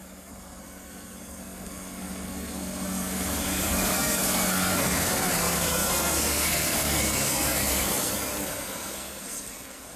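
Chiltern Railways diesel multiple unit passing at speed: its engine note and the rush of wheels on rail build as it approaches, are loudest as it goes by about four to eight seconds in, then fade as it draws away.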